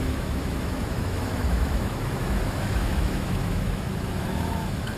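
Steady rumble of wind and road noise from a scooter moving through traffic, picked up by a camera mounted on the scooter.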